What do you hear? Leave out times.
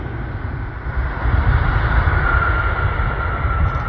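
Emirates Boeing 777's twin jet engines during the landing rollout just after touchdown.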